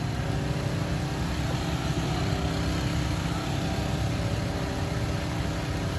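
Electric countertop blender running steadily as it blends falsa berries into juice.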